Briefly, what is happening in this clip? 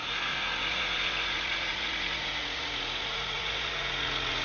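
Electric jigsaw cutting through a plywood board.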